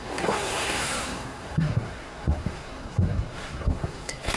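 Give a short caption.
Small ornaments handled and set down on a wooden shelf.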